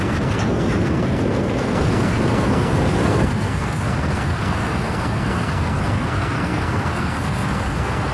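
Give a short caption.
Wind buffeting the microphone, a loud steady rush heaviest in the low end, over the noise of a freight train.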